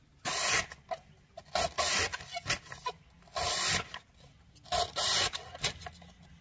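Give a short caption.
Large knife shaving a peeled bamboo shoot into thin strips: repeated short scraping cuts through the crisp flesh, uneven in pace and loudness.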